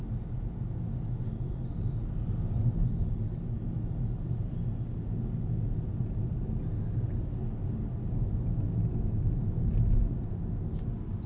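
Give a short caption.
Steady low rumble of a car driving along a road, heard from inside the cabin.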